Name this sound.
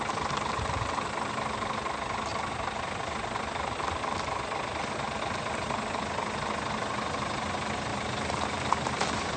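truck engine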